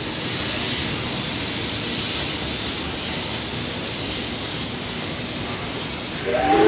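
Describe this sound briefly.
Steam locomotive C56 160 hissing steam.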